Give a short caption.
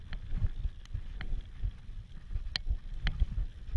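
Mountain bike riding fast down a dirt trail, picked up by a camera on the rider: wind buffeting the microphone as a heavy low rumble, with frequent sharp clicks and rattles from the bike over the rough ground.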